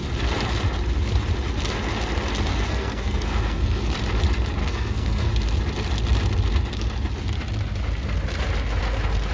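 Heavy rain drumming on a car's roof and windshield, heard from inside the cabin as a dense, steady patter of drops, over a steady low rumble of the car driving.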